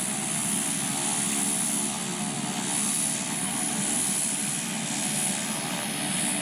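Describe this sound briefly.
Helio Courier's engine and propeller running at taxi power as the plane taxis.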